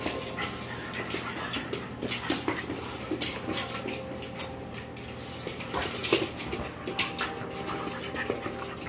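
Small dogs, French bulldogs and a Xoloitzcuintli puppy, scuffling on a hardwood floor: many quick, irregular claw clicks and scrabbles, with dog noises mixed in.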